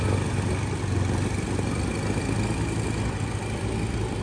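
Boat engine running steadily, with a low drone.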